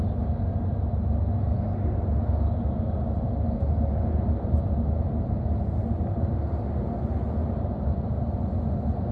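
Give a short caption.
City bus underway, heard from inside the cabin: a steady low rumble of engine and road noise.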